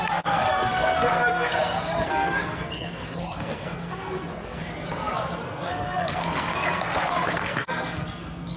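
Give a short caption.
Basketball game sounds in a gym: the ball bouncing on the hardwood, short squeaks and shouts from the court.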